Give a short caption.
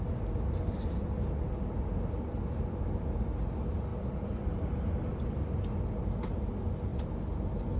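Interior of a moving passenger train: a steady low rumble of wheels and running gear on the rails, with a constant faint hum and scattered light clicks and rattles.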